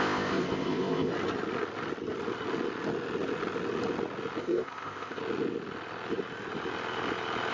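Motorbike engine running while riding along a road, with wind noise on the microphone.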